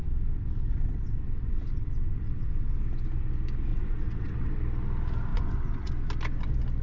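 Steady road and engine rumble of a Tata Nexon heard inside its cabin at highway speed, with wind coming through the open driver's window. A few sharp clicks come near the end.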